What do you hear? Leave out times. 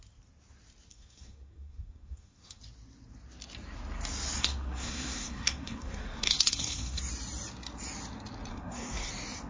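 Aerosol spray paint can hissing in a string of short bursts with pauses between, as it sprays a metal watch and bracelet.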